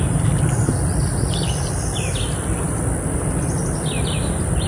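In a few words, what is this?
bird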